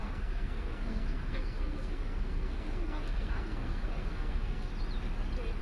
空軍五村, Hsinchu City - PARKING LOT
A group of older people are here to chat and exercise, Birds sound, traffic sound, PARKING LOT, The parking lot was formerly the residence of the soldier, Binaural recordings, Sony PCM D100+ Soundman OKM II